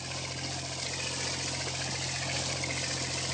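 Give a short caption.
Boat engine running steadily: a constant low drone under an even hiss of water and wind.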